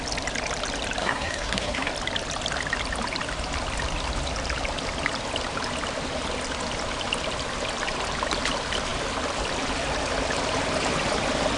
moss garden, Studenice, Slovenija - fluid moss garden, drops
2 August 2015, 20:06